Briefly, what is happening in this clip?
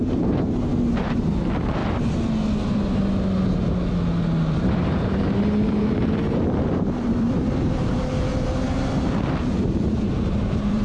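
Sport motorcycle engine running hard on the move, its pitch falling and rising again several times as the rider eases off and accelerates through the bends. Heavy wind noise on the helmet-mounted microphone.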